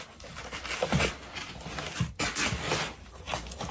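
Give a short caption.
Packing tape and a cardboard box being ripped open by hand: irregular tearing and rustling of tape and cardboard flaps.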